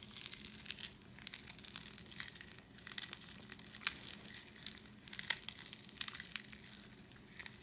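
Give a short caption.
Foam-bead slime (floam) being squeezed and kneaded by hand, the tiny foam beads giving off fine, irregular crackling in quick clusters.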